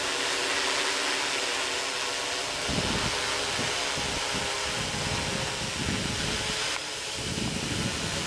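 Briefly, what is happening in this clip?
Six electric motors and propellers of a Droidworx AD-6 hexacopter flying close overhead: a steady buzzing whine that rises and falls a little with throttle. Low gusty rumbles of air hit the microphone now and then.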